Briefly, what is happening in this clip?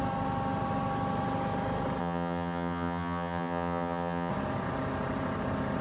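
Hyd-Mech V18A vertical band saw running: a steady mechanical hum with several steady whining tones.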